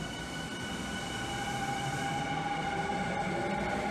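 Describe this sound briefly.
Tokyu 5000 series electric train pulling out of the station. Its inverter and traction-motor whine climbs steadily in pitch as it accelerates, over the rumble of the wheels.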